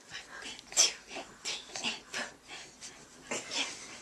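Excited baby's quick breathy huffs and pants, about two a second, with a louder one about a second in.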